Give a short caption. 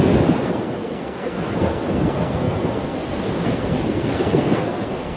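Ocean water noise.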